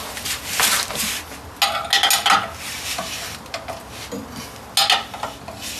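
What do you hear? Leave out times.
Wrench clinking on the bolts of a Dana 60 differential cover as they are worked loose.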